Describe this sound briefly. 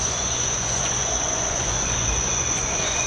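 Steady high-pitched drone of forest insects.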